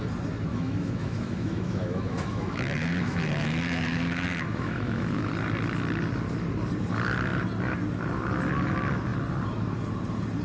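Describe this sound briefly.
Pickup truck engines idling steadily, with men's voices calling out several times over them.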